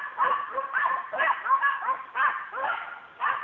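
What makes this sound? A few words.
dogs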